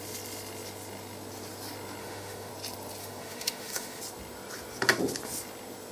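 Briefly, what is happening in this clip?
Small scissors snipping folded felt in faint, scattered clicks.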